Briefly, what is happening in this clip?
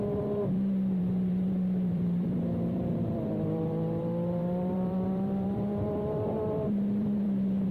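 Motorcycle engine running at speed on a race track.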